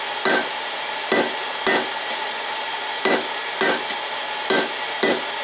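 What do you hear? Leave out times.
Hand hammer blows on red-hot steel at an anvil, first cutting a bar over a hardy (hot-cut), later forging on the anvil face, the anvil ringing after each strike.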